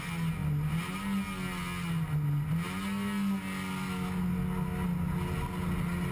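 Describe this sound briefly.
Touring race car's engine running hard at high revs, heard from inside the stripped cabin, with a steady rush of road and wind noise. The engine note dips and climbs back several times as the car is driven through the corners.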